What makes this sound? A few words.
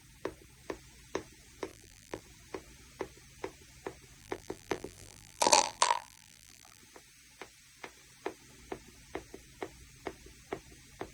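tapping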